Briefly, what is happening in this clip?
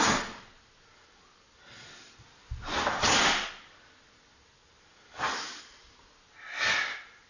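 Swishing and snapping of a karate gi with quick kata techniques, and bare feet thudding and sliding on a wooden floor, in about six separate bursts. The loudest cluster.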